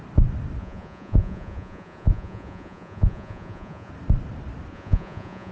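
Heavy footsteps of leather work boots, six deep thuds about a second apart.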